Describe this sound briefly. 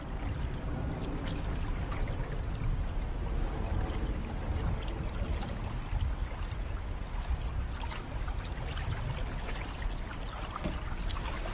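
Water lapping and trickling softly along the hull of a Neptun 22 sailboat drifting in very light wind, over a low, steady rumble of wind on the microphone.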